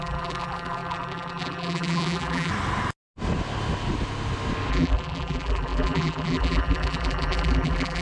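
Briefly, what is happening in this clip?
Honda Twister 250 single-cylinder motorcycle engine running on the move, with wind rushing over the microphone.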